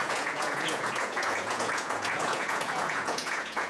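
Small audience applauding: many hands clapping steadily.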